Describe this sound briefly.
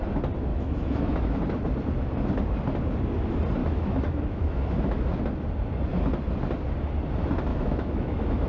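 Freight train of autorack cars passing close by: a loud, steady rumble of steel wheels on rail with irregular clicking from the wheels.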